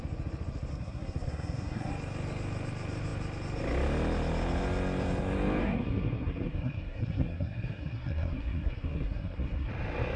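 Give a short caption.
Motorcycle engine running while riding, with wind rushing over the microphone; several times the engine note climbs in pitch as the bike accelerates.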